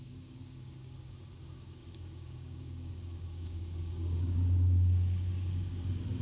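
Low rumble of a passing motor vehicle, heard from inside a car, swelling to a loud peak about five seconds in and then easing off. A faint sharp click about two seconds in.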